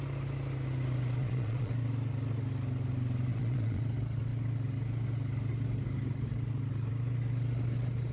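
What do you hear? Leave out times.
A four-wheeler ATV's engine running steadily while riding.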